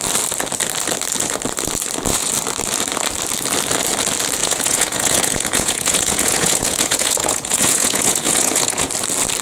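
Clear plastic kit bag crinkling and crackling as a plastic model-kit sprue is handled and drawn out of it. Sharp little clicks run throughout, with one louder click about two seconds in.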